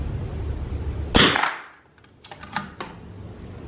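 A single .22 LR rifle shot with Lapua Long Range rimfire ammunition about one and a half seconds in, its sound dying away within half a second. A second later come four or five light clicks of the rifle's bolt being worked.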